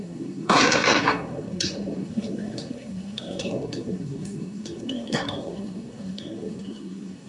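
A brief loud noisy burst about a second in as water is added to the sauce, then a metal spoon stirring sauce in a glass bowl with light clinks against the glass, over a steady low hum.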